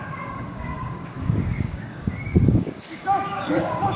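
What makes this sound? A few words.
dog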